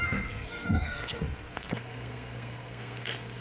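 Handling noise from a hand-held camera being moved around the monitor: soft knocks and rumbles, then two sharp clicks about half a second apart. After the second click a steady low hum carries on to the end.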